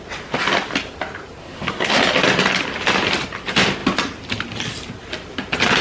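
Paper crinkling and rustling as a paper napkin is handled and a brown paper takeout bag is rummaged through. It comes in bursts, a long one about one and a half seconds in and another near the end, with softer crackles before them.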